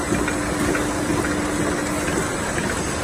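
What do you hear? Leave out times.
Bouillon cube press and production-line machinery running.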